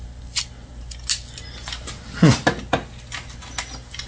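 Rusty vise-grip locking pliers being squeezed and worked: a few sharp metal clicks and a brief creak as the rust-seized jaws start to move.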